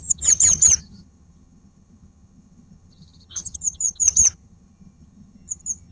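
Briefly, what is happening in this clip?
Incubating female blue tit calling inside a nest box.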